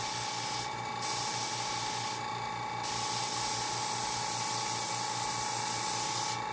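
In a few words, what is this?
airbrush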